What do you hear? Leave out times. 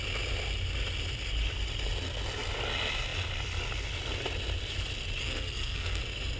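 Coil cleaner being sprayed onto an air conditioner's evaporator coil and foaming on the dirty fins: a faint steady hiss over a low rumble, swelling a few times.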